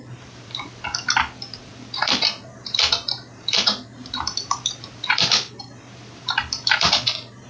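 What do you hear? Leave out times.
Computer mouse clicks and keyboard key presses.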